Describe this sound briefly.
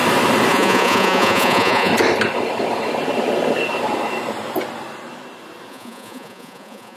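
Kitchen tap running hard onto a cast iron skillet in a steel sink: a steady rush of water that starts and stops abruptly. Shorter, quieter stretches of other kitchen sound are cut in before and after it.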